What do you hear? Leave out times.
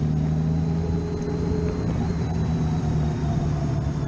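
Honda Valkyrie motorcycle's flat-six engine running under way.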